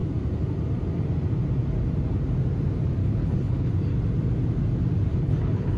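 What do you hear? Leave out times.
Steady low rumble of a Boeing 757-200 in flight, engine and airflow noise heard inside the cabin from a window seat beside the wing.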